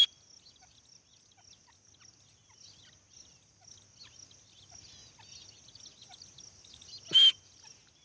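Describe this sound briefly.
Grey francolins calling.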